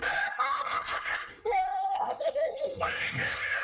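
A young child laughing and squealing loudly in high-pitched giggles during rough play, with one longer pulsing squeal about halfway through.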